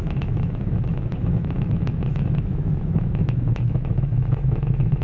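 Falcon Heavy rocket engines heard during ascent: a steady deep rumble with frequent sharp crackles.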